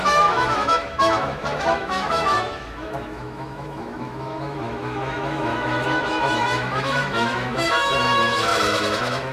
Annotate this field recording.
Ryan Quigley, Paul Towndrow, Konrad Wiszniewski, Allon Beauvoisin